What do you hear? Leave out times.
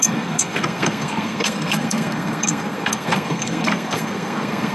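Miniature railway carriage running along the track.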